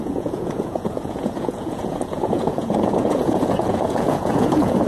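A herd of horses and ponies galloping over sandy ground: many hoofbeats thudding together, growing louder about halfway through as the herd passes close.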